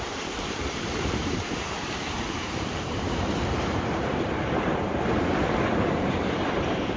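Ocean surf breaking and washing up a pebble beach, with wind on the microphone. The wash swells a little through the middle.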